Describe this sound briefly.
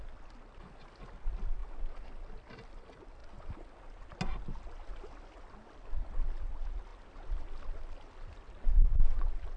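River water rushing steadily, with gusts of wind rumbling on the microphone. A few sharp clicks sound through it.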